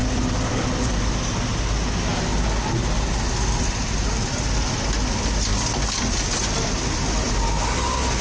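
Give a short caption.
An engine running steadily with a low, even rumble, with a few light clicks and taps on top.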